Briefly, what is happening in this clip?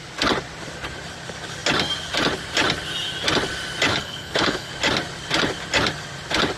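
Sharp mechanical clicks inside a car, over a low steady hum.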